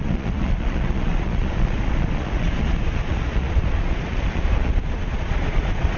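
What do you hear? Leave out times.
Torrential typhoon rain pouring down as a steady loud rush, with a low rumble of gusting wind on the microphone.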